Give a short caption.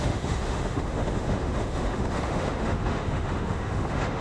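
Wind rushing over the microphone of a camera on a moving vehicle, mixed with steady road and engine noise.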